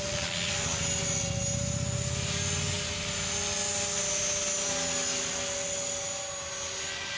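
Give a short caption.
Align T-REX 500 electric RC helicopter in flight.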